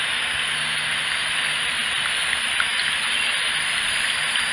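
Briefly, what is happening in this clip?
Water running steadily from a garden hose into a plastic watering can, with a few faint clicks over it.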